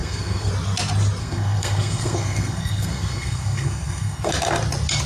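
Screwdriver clicking and scraping against a metal screw as it works the motor-mounting screw of a sewing machine loose. A few sparse clicks come first, then a quick run of louder clicks near the end, over a steady low hum.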